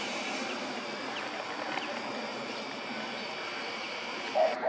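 Steady outdoor background noise with a faint high hum. Near the end a dove or pigeon starts cooing.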